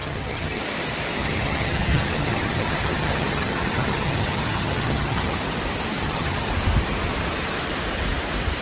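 Waterfall: a steady rush of falling water, with a few brief low gusts of wind on the microphone, the strongest about two seconds in.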